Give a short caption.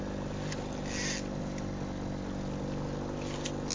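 Boat's outboard motor running steadily at trolling speed.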